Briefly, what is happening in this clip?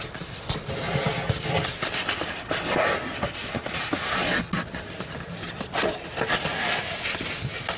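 A square sheet of origami paper being handled and folded: irregular rustling, crinkling and sharp creasing scrapes.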